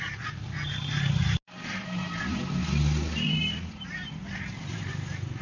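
Low rumble of motor vehicle engines, with a couple of short horn toots above it. The sound cuts out for an instant just before one and a half seconds in.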